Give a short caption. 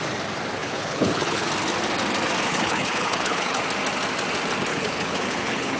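Congested city street traffic: car and taxi engines idling and creeping past at close range.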